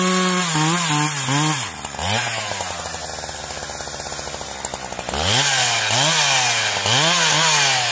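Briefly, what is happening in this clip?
Husqvarna 372XP two-stroke chainsaw at full throttle cutting through a log.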